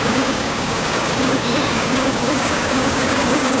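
A swarm of biting insects buzzing steadily: a low drone whose pitch wavers slightly.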